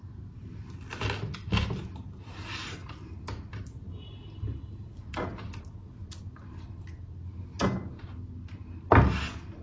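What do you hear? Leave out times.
Meat cleaver chopping raw chicken on a wooden cutting board: about a dozen sharp chops at uneven intervals, with softer handling sounds of the meat between them.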